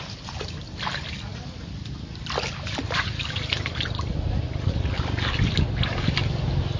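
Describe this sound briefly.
Shallow muddy water splashing and sloshing as a person wades barefoot through it and dips a hand in, in a string of short, irregular splashes over a steady low rumble.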